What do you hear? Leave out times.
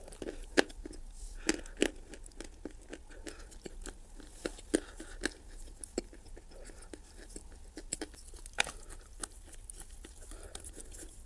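Close-up chewing of Turkestan clay: wet, crumbly crunches and mouth sounds at an uneven pace. Sharper crunches mark bites taken off the chunk, a few of them louder, scattered through.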